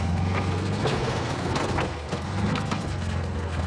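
1974 VW Super Beetle's air-cooled flat-four engine revving hard in first gear while the car spins out on dirt, the rear tyres scrabbling and throwing dirt with a gritty crackle over the steady engine note.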